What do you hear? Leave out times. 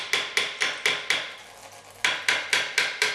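Hand-tool work on a Bosch 8-cylinder inline diesel injection pump while its governor cover is taken off.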